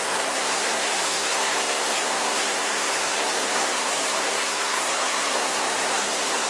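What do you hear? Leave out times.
Mountain stream rushing over a rocky riffle: a steady, even wash of running water.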